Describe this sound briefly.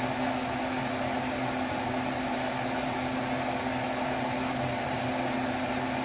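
Steady hum of a running appliance motor: one low, even tone under a constant airy rush, unchanging.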